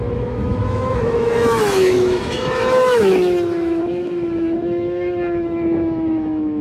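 Racing superbike engines at high revs as a group of bikes goes round the circuit. The engine note drops sharply twice, about one and a half and two and a half seconds in, then falls slowly and steadily.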